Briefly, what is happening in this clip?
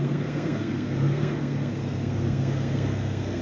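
Toyota Land Cruiser 80-series engine running at low speed as the SUV crawls along a dirt and rock trail toward the microphone.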